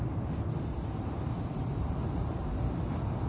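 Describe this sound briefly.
Spray painting in a paint booth: a steady hissing rush of a spray gun over a continuous low rumble of machinery.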